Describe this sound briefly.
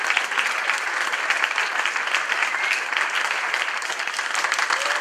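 Audience applauding continuously and steadily, a dense patter of many hands clapping.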